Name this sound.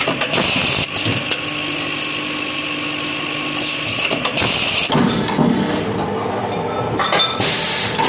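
drilling machine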